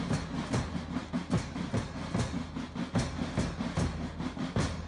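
School marching band's snare drums and bass drum beating a steady march rhythm, with strong beats about two and a half times a second over a steady low hum.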